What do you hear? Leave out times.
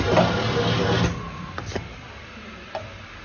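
Paper cup printing machine running a print cycle: a steady high whine.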